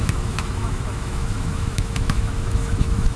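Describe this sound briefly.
Wind rumbling on the microphone with a faint steady hum, broken by sharp knocks of a soccer ball being kicked and caught, in three quick pairs.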